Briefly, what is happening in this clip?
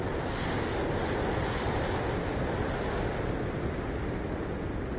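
Wind rushing over the onboard camera of an electric RC glider in flight.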